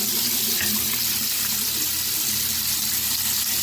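Tap water running steadily into a bathroom sink, with the wet, lathered bristles of a makeup brush being scrubbed on a ridged silicone cleaning mat.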